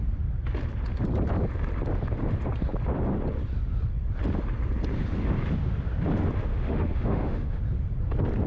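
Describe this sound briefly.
Wind buffeting the microphone of a mountain bike's action camera, over the crunch and rattle of knobby tyres rolling fast over a loose gravel trail. The rumble is steady and loud, with constant uneven rattling on top.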